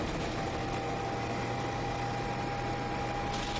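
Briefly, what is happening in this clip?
Dennis Trident 2 double-decker bus running under way, heard from inside the saloon.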